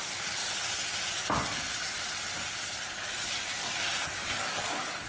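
Hot oil and fried masala sizzling steadily in a pan as just-added water boils on contact, with a single sharp knock about one and a half seconds in.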